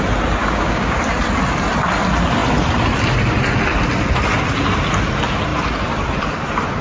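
Street traffic noise: a car's tyres on asphalt fading slowly as it drives away, with a few faint clicks.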